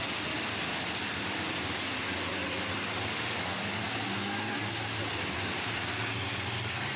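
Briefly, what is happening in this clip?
Racing trucks' turbo-diesel engines running hard as a pack of trucks passes.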